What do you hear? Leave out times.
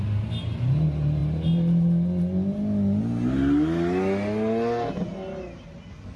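Sports car engines revving hard.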